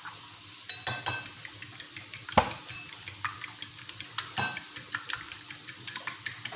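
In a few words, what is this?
fork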